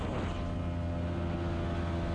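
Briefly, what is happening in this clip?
Speedboat engine running under way, its pitch shifting up and down several times as the throttle changes, over a steady rush of wind and water.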